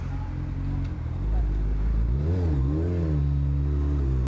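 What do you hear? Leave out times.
Honda Hornet motorcycle's inline-four engine under way, its pitch climbing and falling several times as the bike accelerates through the gears and slows again, with sudden drops at the gear changes.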